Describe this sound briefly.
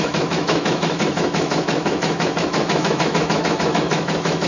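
CNY E900 portable computerized embroidery machine stitching a design, its needle running in a rapid, even rhythm of strokes over a steady motor hum.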